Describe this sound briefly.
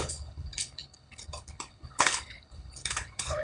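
Scissors cutting fabric backed with clear contact paper: a string of short, irregular snips and clicks.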